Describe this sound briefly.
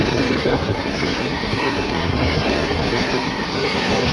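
Indian express train of LHB passenger coaches running past at speed close to the track, its wheels clattering over the rails.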